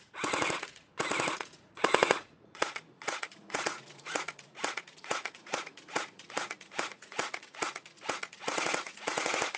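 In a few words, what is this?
airsoft gun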